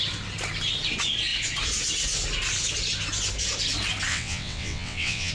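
Small birds chirping and chattering steadily, with a few sharp scrapes and clicks as dry soil is dug with a stick, over a low steady hum.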